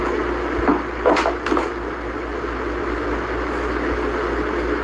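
Steady background hiss with a faint hum, broken by a few short knocks between one and two seconds in.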